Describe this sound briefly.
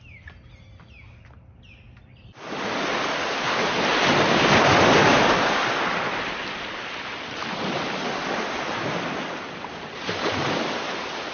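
A few bird chirps.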